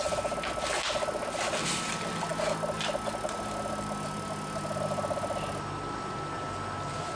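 A cat rummaging in an open trunk: scattered knocks and rustles of objects being moved, the sharpest knock about a second in, with three short bursts of a rapid rattling sound.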